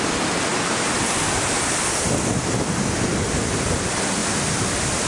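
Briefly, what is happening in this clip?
Choppy waves washing steadily onto the shore, with wind buffeting the microphone in gusts.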